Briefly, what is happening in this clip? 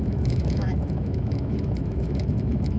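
Steady low rumble of road and engine noise inside a moving car's cabin, with a woman's voice talking over it at times.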